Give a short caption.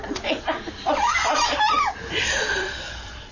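Eight-month-old baby laughing in repeated bursts of belly laughter, with an adult laughing along.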